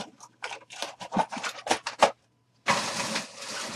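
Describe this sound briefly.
Plastic and foil wrapping being torn open and crinkled in short, irregular bursts with brief pauses between, as trading-card boxes and packs are unwrapped.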